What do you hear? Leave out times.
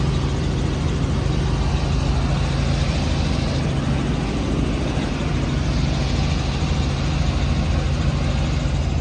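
Robinson R44 helicopter's piston engine and rotors running steadily in cruise, heard from inside the cabin as a loud, even drone with a low hum.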